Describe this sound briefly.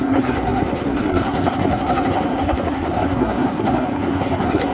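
Crayon rubbing fast over paper.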